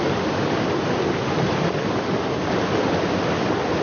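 Mountain stream rushing steadily over rocks and small cascades, an even, loud sound of flowing water.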